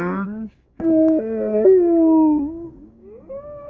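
Howling voice: a long, wavering call breaks off just before a second in, then a second drawn-out howl steps up and down in pitch before trailing into fainter, rising calls near the end.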